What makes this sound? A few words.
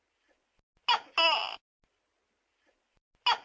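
gecko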